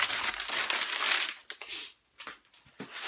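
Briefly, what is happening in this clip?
Crumpled brown kraft packing paper crinkling as it is pulled out of a cardboard box.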